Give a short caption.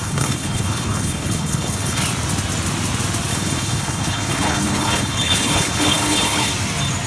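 Many enduro dirt-bike engines running together as the bikes ride slowly past in a line: a dense, steady motorcycle rumble.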